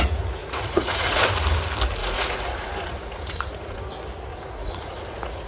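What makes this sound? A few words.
plastic bag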